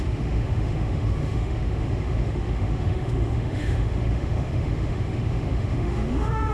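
Steady low rumble of engine and tyre noise inside a moving vehicle's cabin.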